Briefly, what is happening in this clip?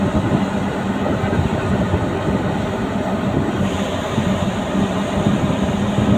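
Steady low rumble of a car rolling down the steel loading ramp of a car-carrier ship, over a constant low hum.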